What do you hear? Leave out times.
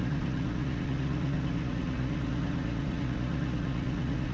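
Kubota B2650 compact tractor's diesel engine idling steadily, just after being started.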